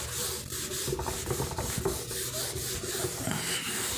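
Soft, scratchy rubbing noise made up of many small irregular scrapes.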